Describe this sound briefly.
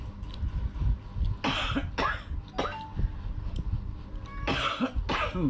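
Children eating a meal of rice and pork chops: spoons clinking and scraping on plates, with chewing and mouth sounds.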